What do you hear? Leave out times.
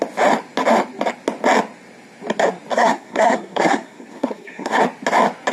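Hand file rasping across a metal key blank in steady back-and-forth strokes, with a few brief pauses: a new key being cut by hand.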